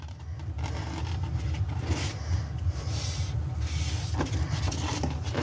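Inflated latex balloons being handled, rubbing and bumping against each other as a balloon's neck is pushed into a plastic balloon clip: a steady low rumble with scattered rubbing and scraping sounds and a few light clicks near the end.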